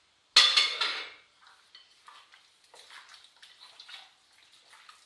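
A small ceramic bowl is set down with a sudden clatter and brief ring a little under half a second in. Then come soft, repeated wet squelches as hands turn raw chicken pieces in a spice and lemon-juice marinade in a glass bowl.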